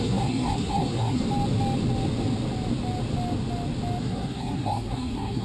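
Glider's audio variometer beeping in quick, even pulses over a steady rush of air past the cockpit. The beeps dip a little in pitch midway and then climb higher toward the end: the climb in lift weakening, then strengthening.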